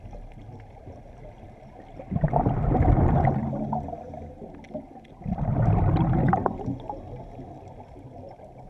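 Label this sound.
scuba bubbles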